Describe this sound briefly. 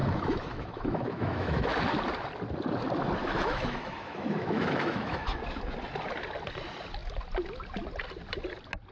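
Shallow lake water sloshing and splashing around a camera dipped at the surface while a smallmouth bass is held and released by hand.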